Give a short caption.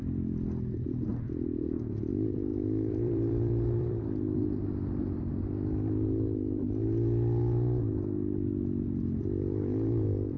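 SSR 125 pit bike's single-cylinder four-stroke engine running under way on a dirt road. Its pitch climbs and drops back again and again as the throttle is rolled on and off.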